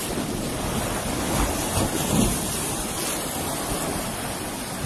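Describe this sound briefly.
Sea waves washing and breaking against a concrete sea wall, with foam and spray churning, and wind buffeting the microphone.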